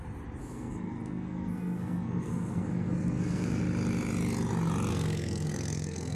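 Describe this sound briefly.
Road traffic: cars and motorcycles driving past, with tyre and engine noise rising and falling.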